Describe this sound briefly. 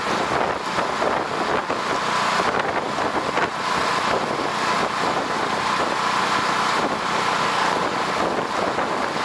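Strong wind rushing over the microphone and through a fully burning house fire: a loud, steady rush with constant small flickers, over a steady engine hum.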